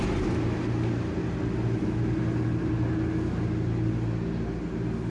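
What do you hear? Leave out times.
Steady running hum and rumble of a moving cable car gondola, with several steady low tones from the cableway machinery.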